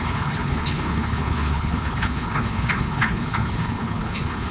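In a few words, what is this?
footsteps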